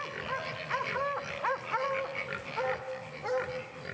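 Several hog-hunting bay dogs barking without pause, short overlapping barks at two or more pitches, three or four a second, as they hold hogs at bay.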